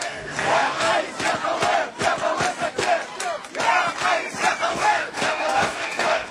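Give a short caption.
Large crowd of protesters chanting slogans in unison, loud and sustained, with hand clapping running through it.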